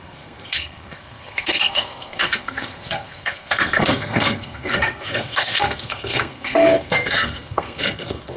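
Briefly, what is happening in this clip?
Metal clinking, knocking and scraping as an exhaust manifold with its catalytic converter is handled and worked onto the cylinder head studs.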